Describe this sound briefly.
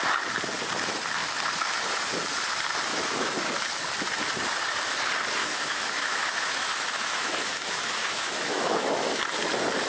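Steady rushing hiss of skis sliding and scraping over the snow, mixed with wind on the microphone.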